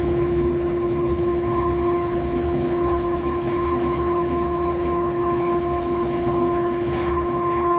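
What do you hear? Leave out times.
Acctek AKS1212 stone CNC router's spindle engraving a two-colour engraving board: a steady, unchanging whine from the spindle with the noise of the bit cutting through the blue top layer into the white core.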